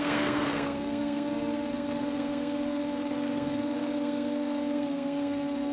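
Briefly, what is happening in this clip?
Four brushless quadcopter motors (SunnySky 2212 980kv) spinning 9x5 props, heard from the onboard camera as a steady pitched whine.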